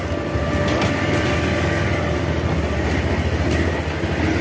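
A motor vehicle's engine running steadily while moving, a continuous low rumble with a faint steady whine over it.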